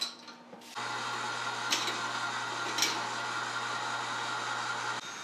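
Electric hoist motor running steadily as it lifts a chain-hung platform with a cardboard box up a shaft; the hum starts about a second in and stops shortly before the end. Before it, a few light knocks as the box is handled onto the platform.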